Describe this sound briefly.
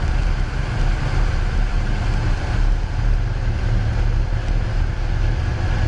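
A heavy loader's diesel engine running steadily with a deep rumble, heard close up from a camera on its bucket.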